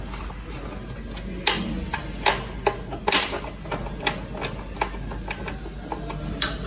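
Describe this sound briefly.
Hex key turning the passenger footpeg bracket bolts on a Honda CB500X as they are loosened and backed out: scattered sharp metal clicks of the tool on the bolt heads and bracket, irregular.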